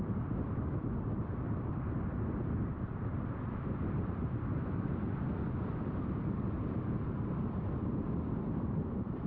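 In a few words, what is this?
car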